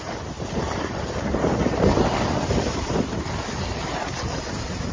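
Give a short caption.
Wind rushing over the microphone while moving fast down a ski run, mixed with the hiss and scrape of edges sliding and carving on packed snow, swelling and easing with each turn.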